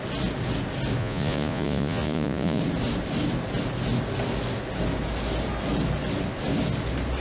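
Brush scrubbing epoxy resin onto a plywood boat floor in quick back-and-forth strokes, about three to four a second.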